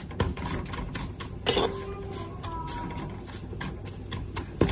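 A spatula scraping and knocking against an aluminium pot while stirring vermicelli roasting in ghee: a run of irregular clicks and scrapes.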